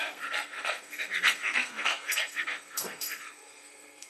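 French bulldog panting quickly, about three or four breaths a second, dying away in the last second.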